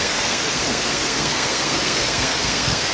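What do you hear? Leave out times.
Torrential rain pouring down in a dense, steady hiss.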